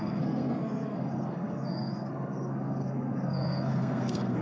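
Outdoor background: a steady low rumble and hum, with a short high chirp repeating about every second and a half, and a brief click near the end.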